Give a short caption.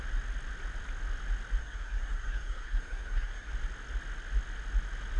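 Steady rush of a fast-flowing river, with a strong low rumble underneath.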